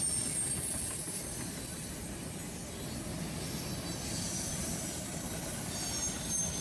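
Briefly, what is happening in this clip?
Freight train of covered hopper cars rolling past on a curve: a steady rumble of wheels on rail.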